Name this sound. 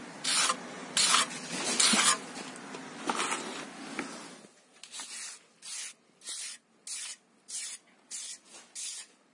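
trowel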